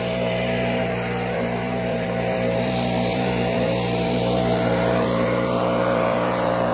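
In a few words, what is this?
leaf blower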